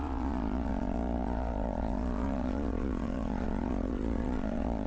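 Bajaj Pulsar NS200's single-cylinder engine running at low speed on a rough rocky trail, its note rising and falling a little as the throttle is worked.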